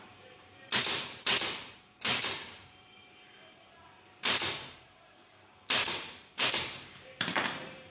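Staple gun fastening upholstery fabric to the underside of a bed frame, firing seven sharp shots, each fading over about half a second, in a quick group of three, then one, then another three.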